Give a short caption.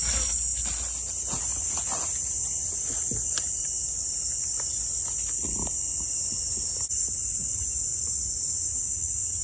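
Steady, high-pitched chorus of rainforest insects, with scattered light clicks and rustles of footsteps on the forest floor.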